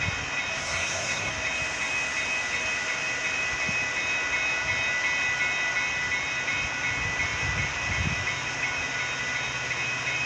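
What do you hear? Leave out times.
Metra bilevel commuter train rolling past a grade crossing, its wheels rumbling and clacking over the rails.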